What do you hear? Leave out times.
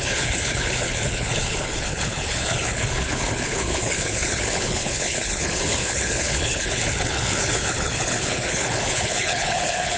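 Freight train wagons rolling past at close range.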